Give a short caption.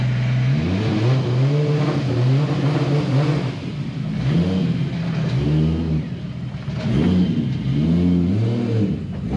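Nissan 180SX's 1JZ straight-six engine idling steadily.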